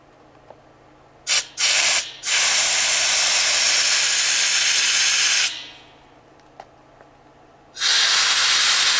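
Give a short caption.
Compressed-air blow gun hissing as air is forced between a fresh fiberglass cowl and its mold to release the part.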